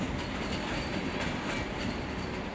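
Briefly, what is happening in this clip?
SBB passenger train running past close by, coaches and an Re 460 electric locomotive, its wheels clacking irregularly over rail joints and points over a steady rolling rumble.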